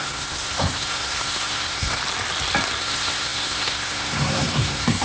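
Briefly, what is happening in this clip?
Pre-fried chicken pieces with capsicum, onion and sauce sizzling in a hot nonstick wok while a wooden spatula stirs and tosses them. A steady frying hiss runs throughout, with scattered knocks and scrapes as the spatula hits the pan.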